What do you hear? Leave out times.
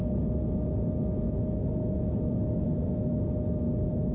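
Cabin noise inside an Embraer E175 airliner during descent: a steady rush of airflow under the hum of its GE CF34-8E turbofan engines, with an unchanging held tone and no change in level.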